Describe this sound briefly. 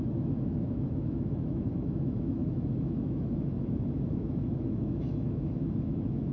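Steady cabin roar of a Boeing 767-300ER climbing after takeoff, engine and airflow noise heard through the cabin wall, deep and even throughout.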